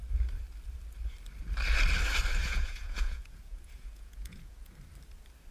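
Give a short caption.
Skis sliding over snow under a steady low rumble.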